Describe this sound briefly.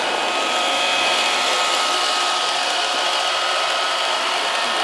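iRobot Roomba robot vacuum running on carpet.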